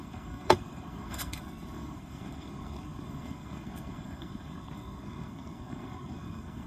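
Chopsticks and a clay hot-pot dish: one sharp knock about half a second in, then a few light clicks, over a steady low hiss from the pot simmering on a lit butane camp stove.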